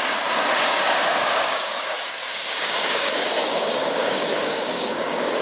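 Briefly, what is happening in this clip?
Small turbine engine of a radio-controlled model jet running at take-off power.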